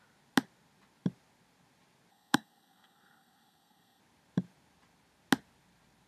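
Five sharp computer mouse clicks at uneven intervals.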